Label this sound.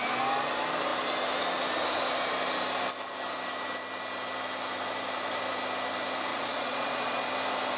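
valve grinder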